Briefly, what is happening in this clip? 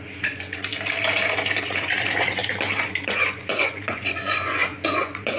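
Metal spoon clinking and scraping against an aluminium kadai as tomato rasam is tipped out into a steel pot.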